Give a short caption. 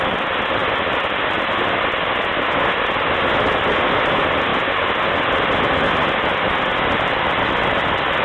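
Snowmobile running at speed along a groomed trail, heard from on board: a loud, steady engine and track noise.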